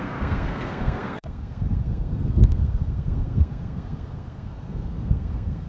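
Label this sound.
wind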